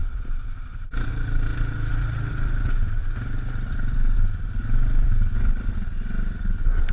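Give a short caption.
ATV engine running and revving through mud and brush, with sharp knocks and scrapes.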